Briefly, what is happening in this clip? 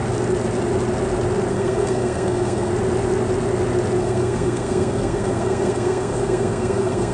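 Chicken pieces simmering in a creamy sauce in a metal pot: a steady bubbling sizzle over a low steady hum.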